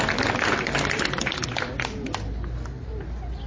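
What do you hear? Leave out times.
Audience applauding.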